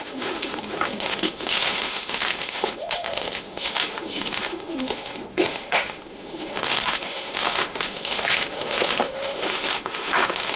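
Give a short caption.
Blocks of dyed gym chalk crushed and crumbled by hand: a continuous, irregular run of crisp crunches and crackles.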